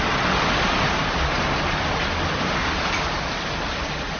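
Rain falling with wind: a steady rushing hiss that eases slightly in the second half.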